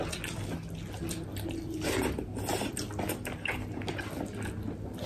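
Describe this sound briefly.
Close-up eating sounds of people eating rice and mutton by hand.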